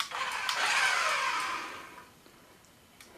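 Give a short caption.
Electric drive motors of a toy remote-control flip car whining in repeated short bursts, the pitch sweeping up and down as the car speeds up, spins and reverses.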